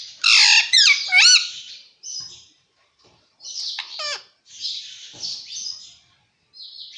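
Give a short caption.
Ringneck parrot calling loudly.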